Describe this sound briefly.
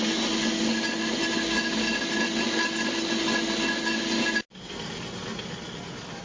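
Kong Sung Beaver 50 electric pipe threading machine running, a steady motor-and-gear whine with several held tones while the die head cuts a thread on a steel pipe. The machine runs normally on its newly fabricated replacement spur gear.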